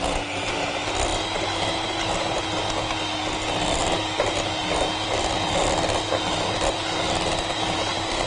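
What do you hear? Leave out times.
Electric hand mixer running steadily, its beaters creaming butter and sugar into a crumbly ghribia dough in a glass bowl.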